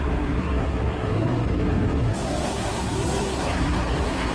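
Steady rumble of road and engine noise inside the cabin of a car driving on a motorway. The sound changes abruptly twice, at about two and a half seconds and again near four seconds.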